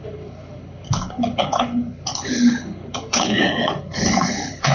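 Computer mouse clicks and keyboard keystrokes, scattered and irregular, as text is copied and pasted between programs; one sharper click comes near the end.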